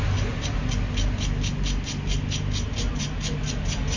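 Emery paper rubbed back and forth on the metal diaphragm of an electric car horn, quick even strokes about five a second, starting about half a second in, over a low steady hum. The diaphragm is being cleaned up during a horn repair.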